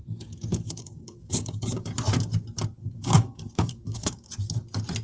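Plastic front frame and circuit board of a Pioneer A-119 amplifier being handled and pried free by hand: irregular plastic clicks, taps and light scrapes, a few of them louder.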